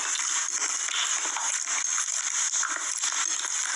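Dried floam, slime packed with foam beads, being pressed and poked by fingers: a dense crackling full of small clicks and pops.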